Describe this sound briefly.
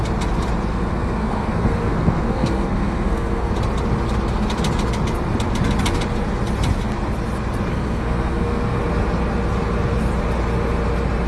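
A heavy truck's engine running with road noise while driving, heard from inside the cab: a steady low rumble.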